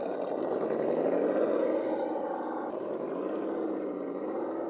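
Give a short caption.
Electric motor and gear drivetrain of an RC scale crawler whining as it drives, the pitch rising and falling with the throttle.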